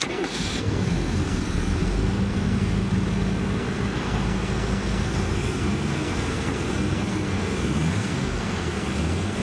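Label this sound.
boat engine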